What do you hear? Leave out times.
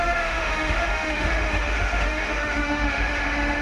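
Engine of an Elkmann Performer single-seater race car heard from the cockpit at racing speed, its revs climbing through the gears and dropping away under braking several times.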